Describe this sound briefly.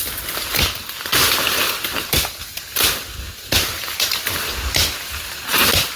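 Wood being chopped with a blade.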